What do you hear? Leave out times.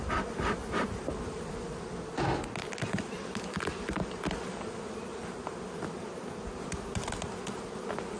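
Honeybees humming steadily around an opened Langstroth hive, with scattered clicks, knocks and scrapes as the hive lid and wooden boxes are handled.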